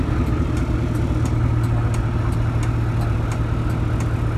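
Ford C-series fire truck's diesel engine idling steadily, with a light ticking about three times a second over the hum.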